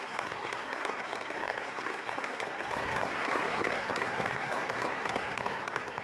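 Audience applauding, a dense even clapping that grows louder about two and a half seconds in and eases near the end.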